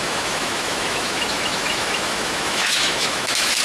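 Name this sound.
parchment paper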